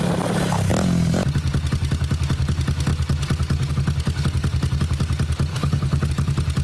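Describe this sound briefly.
Yamaha Jupiter MX 135 single-cylinder four-stroke motorcycle engine running on the move.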